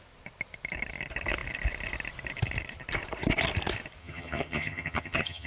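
Handling noise from a handheld camera being turned around: knocks, clicks and rubbing right at the microphone, loudest about three and a half seconds in, over a faint steady high whine.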